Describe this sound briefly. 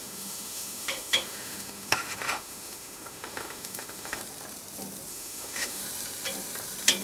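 Thin steaks sizzling as they are laid on a very hot cast-iron grill grate over charcoal.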